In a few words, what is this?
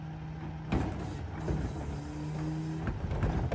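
garbage truck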